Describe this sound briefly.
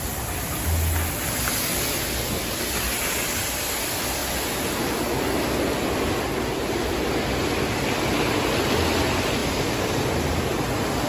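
Tunnel car wash running: a steady rush of water spray mixed with the whirring and scrubbing of large spinning wash brushes, with occasional low thuds.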